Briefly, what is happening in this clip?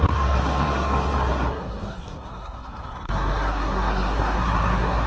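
Heavy diesel engines of a Shantui crawler bulldozer and dump trucks running under load.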